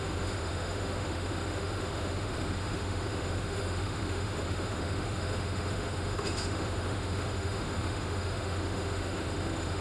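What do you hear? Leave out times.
Front-loading washing machine running steadily through its wash cycle, the drum turning the washing in sudsy water over a constant motor hum.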